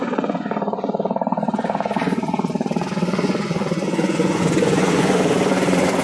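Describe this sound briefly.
Sikorsky S-70i Black Hawk helicopter flying low overhead.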